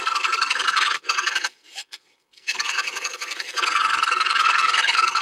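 A steel hand file rasping over a wooden knife handle in quick back-and-forth strokes, shaping the handle. The filing stops for about a second, one and a half seconds in, then carries on.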